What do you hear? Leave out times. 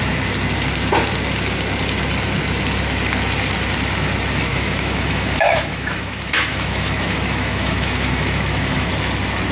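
Scrambled eggs with tomato, onion and mushroom sizzling steadily in oil in a frying pan. A few short knocks and scrapes of a spatula in the pan break in.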